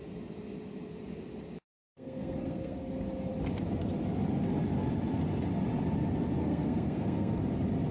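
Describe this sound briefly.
Airbus A320 jet engines heard from inside the cabin: a steady hum with a held tone while taxiing.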